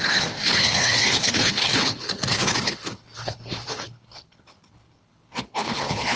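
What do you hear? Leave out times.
Hand-held adjustable thong cutter (sacatientos) slicing a thong from a thick cowhide strip, the blade scraping and tearing through the leather in three stretches.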